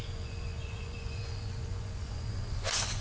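A 4-iron striking a golf ball off the tee: one sharp crack about three seconds in, over a steady low background rumble.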